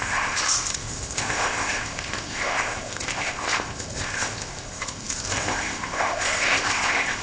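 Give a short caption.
Hand squeezing and kneading a soft mixture of butter, icing sugar and oil in a plastic bowl: faint, irregular squelching with small sharp squishes.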